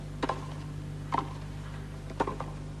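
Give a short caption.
Tennis ball struck by rackets during a point.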